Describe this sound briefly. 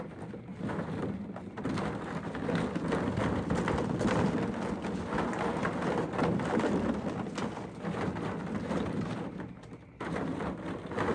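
Plastic ball-pit balls clattering against each other and the hard plastic wading pool as Golden Retriever puppies scramble through them, a dense rattling patter that sounds much like rain.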